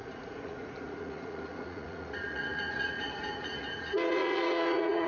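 Air horn of an approaching Canadian Pacific EMD SD40-2 diesel locomotive sounding one loud chord blast about four seconds in, lasting about a second, over the rising sound of the oncoming train.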